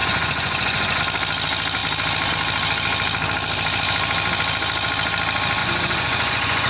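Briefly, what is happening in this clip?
Escorts 335 tractor's three-cylinder diesel engine running steadily under load while pulling a rotavator through dry soil.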